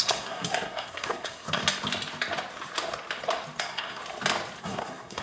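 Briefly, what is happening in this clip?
Two Great Danes eating dry kibble from stainless steel bowls: quick, irregular crunching with clinks against the metal bowls.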